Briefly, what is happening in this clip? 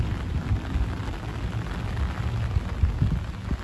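Light rain falling, a steady hiss with scattered small drop ticks, over an uneven low rumble with occasional soft thuds.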